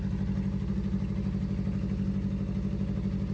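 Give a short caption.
Honda CB550's air-cooled inline-four idling steadily through an aftermarket Moto GP Werks exhaust.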